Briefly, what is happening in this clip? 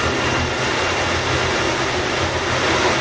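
A tour boat's engine running steadily under way, a low drone mixed with the hiss of the churning wake and wind across the open stern deck.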